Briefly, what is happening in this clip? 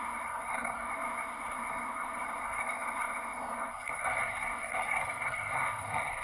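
Remote-control model boat's drive motors and propellers running steadily under way, a hum with several fixed pitches picked up by the camera on its deck, mixed with water sloshing against the hull.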